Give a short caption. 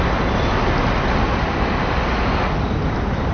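Trams running on city rails.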